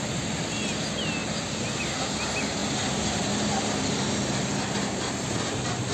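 Isuzu fuel tanker truck's diesel engine running as the truck approaches and passes close by, with steady tyre and road noise.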